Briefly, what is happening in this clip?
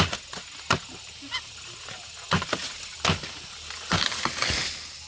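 Sugarcane stalks being chopped with a blade: over a dozen sharp, short chops at irregular intervals.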